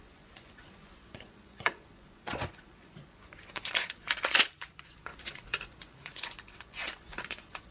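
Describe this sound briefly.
Food-prep sounds in a kitchen. First there are light ticks of a knife slicing a peeled banana on a cutting board.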